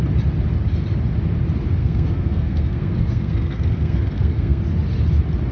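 Passenger-cabin noise of an E4 series Max double-decker Shinkansen running at speed: a steady low rumble from the wheels on the rails and the air rushing past, with faint occasional ticks.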